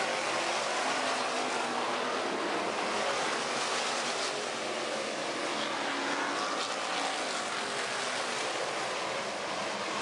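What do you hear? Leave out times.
Engines of a field of hobby stock race cars running laps around a dirt oval, a steady mass of engine noise.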